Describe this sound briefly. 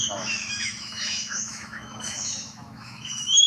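Newborn long-tailed macaque giving high-pitched squeals.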